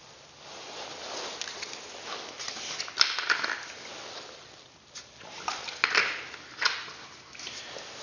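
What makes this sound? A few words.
handling noise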